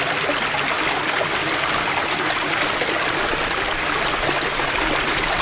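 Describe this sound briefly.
Small mountain stream flowing and splashing down a series of low rocky steps: a steady, even rush of running water.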